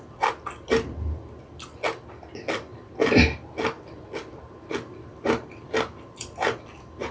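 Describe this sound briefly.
Close-miked chewing of crisp food.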